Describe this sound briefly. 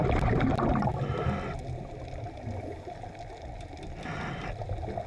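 Scuba regulator breathing heard underwater.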